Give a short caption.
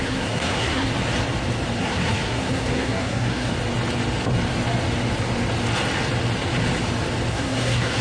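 Ground pork and shredded Brussels sprouts sizzling in a skillet while a spatula stirs them, with a few sharp knocks of the spatula against the pan.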